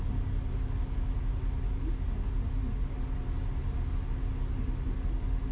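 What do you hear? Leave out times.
Double-decker bus driving along, heard from its upper deck: a steady low engine and road rumble with a constant hum.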